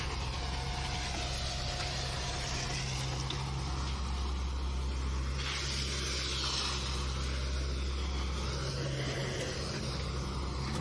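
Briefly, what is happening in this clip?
SANY SY140C-9S hydraulic excavator's diesel engine running under working load as it digs crushed stone.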